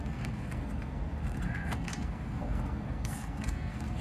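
Photocards and clear plastic binder sleeves being handled, with scattered light clicks and rustles as a page is turned near the end. Under it runs a steady low rumble that is louder than the handling.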